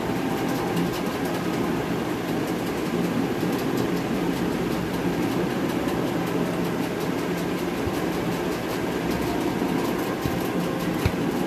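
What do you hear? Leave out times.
Steady droning background noise that doesn't change.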